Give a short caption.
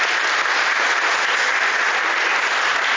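Audience applause, a dense and steady clapping.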